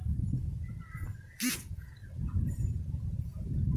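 A single short animal-like call about one and a half seconds in, over a steady low background rumble.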